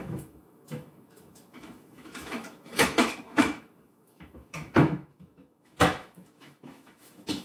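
Kitchen handling sounds: a cupboard door and dishes knocked about, a string of separate knocks and short clatters with quiet gaps between.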